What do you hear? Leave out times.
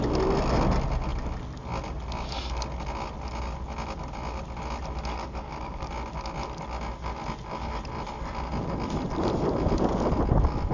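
Wind buffeting the microphone on a moving chairlift chair, over the low rumble of the lift.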